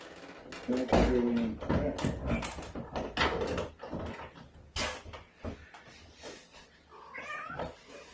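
Adult mother cat trilling and meowing in short calls, the last one near the end rising and falling in pitch. A sharp knock about a second in, with scattered clicks and taps around the calls.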